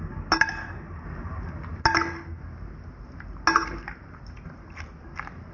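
Metal spoon clinking against a ceramic plate while mixing a salad: three ringing clinks about a second and a half apart, followed by several lighter taps.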